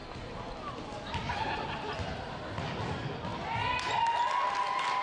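A basketball bouncing on the hardwood floor of a sports hall during play, with voices from players and spectators. From about three and a half seconds in, a loud, held shout from the crowd rises over the bouncing.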